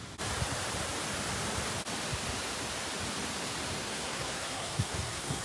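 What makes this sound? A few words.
water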